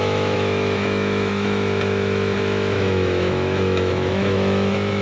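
Honda CRX engine held at a steady high rpm while stationary, dipping slightly about halfway through, as it is thrashed with smoke pouring from its engine bay.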